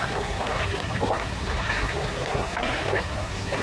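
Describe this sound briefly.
Lake water lapping and splashing lightly at the shore's edge in small, irregular splashes.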